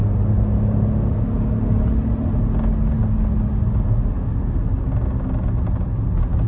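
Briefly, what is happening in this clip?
Suzuki Every Joy Pop Turbo kei van's small turbocharged three-cylinder engine pulling steadily in gear, heard from inside the cab together with road and tyre noise.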